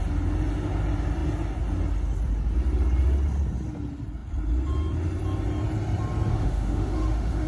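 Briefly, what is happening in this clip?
XCMG LW500FV wheel loader's diesel engine running steadily under load as it pushes and scoops earth with its bucket, with a heavy dump truck's engine alongside.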